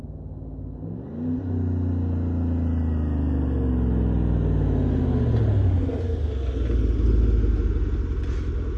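Drive-by of a Chevy/GMC 1500 pickup's 5.3-litre V8 running through a Black Widow Neighbor Hater muffler, with the exhaust ending at the muffler. The engine note climbs about a second in, then falls, and grows loudest as the truck passes close by.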